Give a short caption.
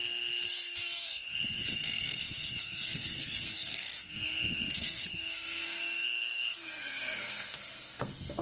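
Hand-held rotary tool with an abrasive grinding stone running at a steady whine while it grinds the edge of a Zippo hand warmer's filler opening smooth, deburring it so the packing can go in without cutting fingers. A rasping grinding noise comes and goes as the stone bears on the metal.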